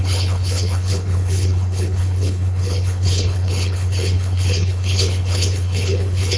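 Ratchet wrench worked in steady rasping strokes, about three a second, running a nut down a bolt on the rear axle's leaf-spring mount, over a steady low hum.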